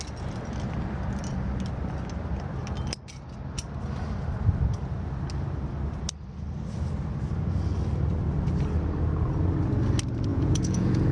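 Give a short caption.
Metal climbing gear clinking and rattling: carabiners on the harness rack and the steel chains of the top anchor knocking together in scattered clicks.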